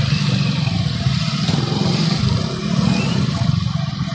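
Small motorcycle engine running at low speed with a steady, pulsing note, growing a little fainter toward the end.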